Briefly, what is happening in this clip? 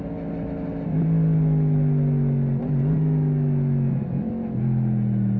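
Yamaha MT-10 motorcycle's crossplane inline-four engine under way.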